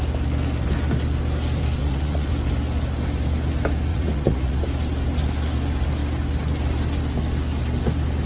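Hamburger Helper simmering in a skillet while a wooden spatula stirs and scrapes through the thick sauce, with a couple of light clicks about three and a half seconds in, over a steady low hum.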